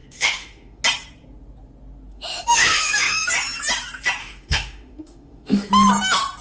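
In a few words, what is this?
laughter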